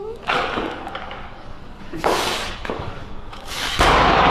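A barbell loaded with bumper plates knocking down hard on a wooden lifting platform three times, about a second, two, and four seconds in, during snatch lift-offs into a full snatch. The last impact is followed by a long rattle and ring of the plates and bar.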